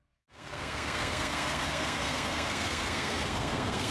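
After a brief silence, a steady rushing noise of truck traffic on a quarry road mixed with wind fades in about half a second in and holds.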